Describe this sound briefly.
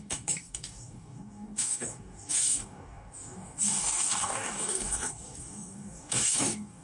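Scattered clinks, taps and rustles of a drink being made in a glass mug, a wooden stirrer working in the dark liquid.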